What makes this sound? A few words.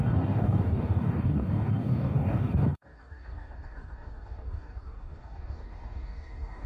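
street ambience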